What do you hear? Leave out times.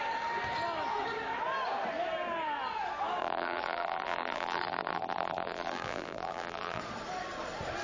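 Gymnasium crowd chatter and shouts from many voices during basketball play, with a basketball bouncing on the hardwood floor.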